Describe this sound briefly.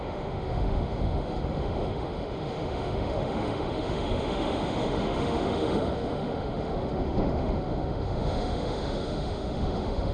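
Ocean surf surging and washing over rocks in a steady rush of whitewater, with wind buffeting the microphone.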